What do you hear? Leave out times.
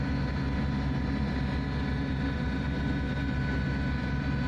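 A survey vessel's engines and machinery running with a steady low drone and constant thin humming tones above it, holding pitch throughout.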